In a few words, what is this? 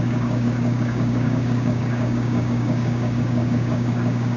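machine hum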